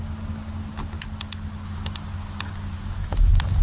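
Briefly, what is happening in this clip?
Stick campfire crackling with scattered sharp clicks and pops.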